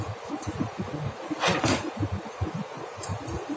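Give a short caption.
Knitting needles being handled and worked: faint, irregular light clicks as the needles knock together.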